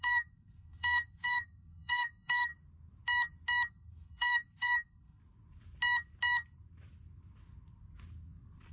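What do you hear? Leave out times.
A downed FPV drone's lost-model beeper sounding in the undergrowth.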